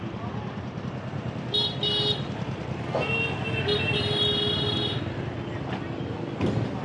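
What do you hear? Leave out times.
Vehicle horns beep in traffic of motorbikes running past.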